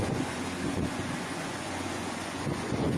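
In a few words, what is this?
cooler fan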